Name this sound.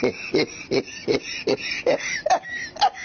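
voice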